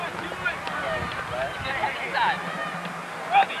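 Distant shouting voices of soccer players calling out on the pitch, faint and scattered, with a steady low hum underneath; a louder shout comes near the end.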